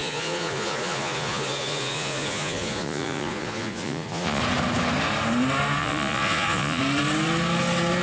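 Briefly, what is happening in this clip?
BMW E30 rally car's engine revving hard, its pitch climbing and dropping again and again as the car is driven flat out.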